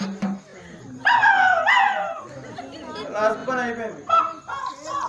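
Men's voices calling and speaking in high, exaggerated tones, loudest in a couple of strained cries about one to two seconds in.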